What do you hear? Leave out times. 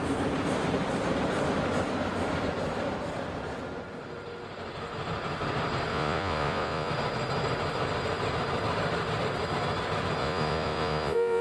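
Shay geared steam locomotive running past, with its rolling and hissing noise.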